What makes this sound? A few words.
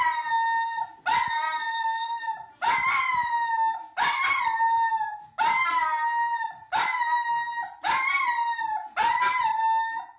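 dog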